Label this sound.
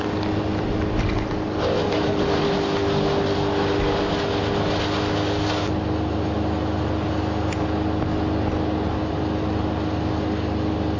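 engine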